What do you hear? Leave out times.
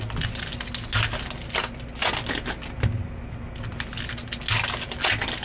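Trading cards and their pack wrappers being handled on a table: a steady string of irregular sharp clicks and slides as the cards are flicked through, with some crinkling and occasional soft thumps.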